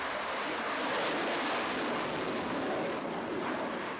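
F-16 fighter jet flying a display with its afterburner lit, making a loud rushing jet noise that swells about a second in and eases a little near the end. In the first half-second the steady drone of a twin-turboprop's propellers is heard before it cuts off.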